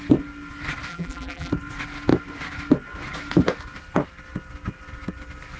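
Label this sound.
squeegee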